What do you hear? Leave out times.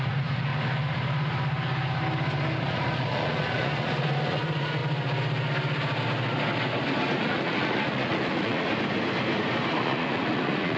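Freight train passing.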